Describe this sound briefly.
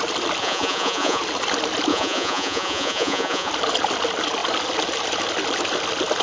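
Shallow stream water trickling and running steadily over stones.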